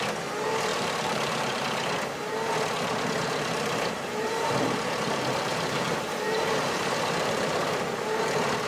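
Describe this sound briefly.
Truck-mounted drum wood chipper running under load as its spiked feed roller draws a log in to be chipped: a loud, steady mechanical din.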